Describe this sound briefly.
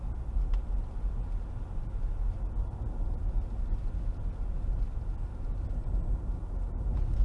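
A car driving on a wet road, heard from inside the cabin: a steady low rumble of tyres and engine, with a few faint ticks.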